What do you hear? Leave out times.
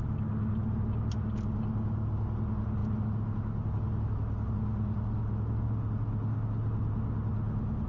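6.0L Vortec V8 of a Chevrolet Silverado 2500HD with an aftermarket exhaust, running at a steady cruise: a low, even drone that holds its pitch.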